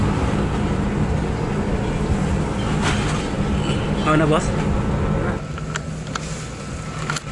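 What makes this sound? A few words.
engine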